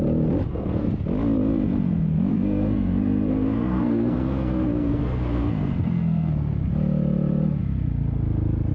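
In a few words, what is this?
motorcycle engine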